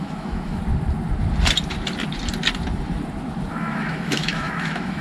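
Steady low outdoor rush of river and wind, with a few light clicks of food and utensils being handled. About two-thirds of the way in, a bird begins calling, faint and continuing.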